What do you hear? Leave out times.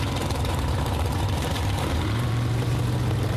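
Drag car engines running with a loud, steady low rumble.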